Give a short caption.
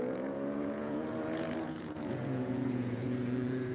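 Motocross sidecar outfit's engine revving hard as it accelerates past.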